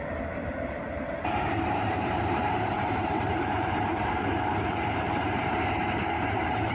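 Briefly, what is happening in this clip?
Malkit combine harvester running steadily while it unloads threshed wheat through its auger, a continuous machinery drone with several held tones.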